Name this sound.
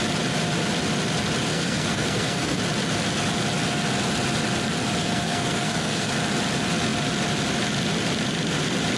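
machine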